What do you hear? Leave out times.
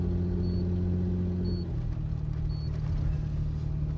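Toyota Land Cruiser's engine droning steadily under load with gravel-road tyre noise, heard from inside the cab while climbing.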